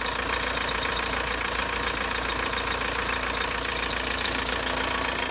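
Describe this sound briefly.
Volkswagen Passat B4's 1.9 TDI (1Z) four-cylinder turbodiesel running, heard first from inside the car.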